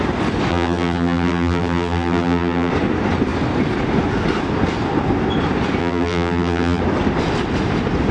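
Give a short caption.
Freight train of tank wagons rolling past, its wheels making a steady rumble and clickety-clack on the rails.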